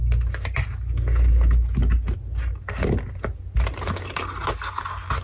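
Hands handling plastic ballpoint pens and paper on a tabletop: pens set into a white paper box and a pink cardstock sleeve slid over it, giving scattered light taps and clicks with soft paper rustle.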